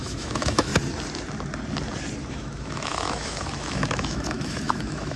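Scattered clicks and scraping from fishing tackle and a small freshly caught fish being handled, over a steady outdoor hiss.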